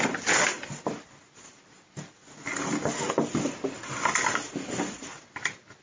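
LEGO bricks and minifigures being handled and set down on a cloth-covered table: light plastic clicks and taps, two just after the start and a cluster around the middle.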